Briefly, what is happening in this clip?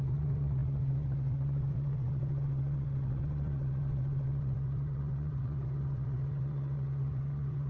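Robinson R44 helicopter's six-cylinder piston engine and rotor running steadily, a loud constant drone heard from inside the cabin. It starts abruptly and holds without change.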